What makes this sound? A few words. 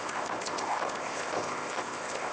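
tornado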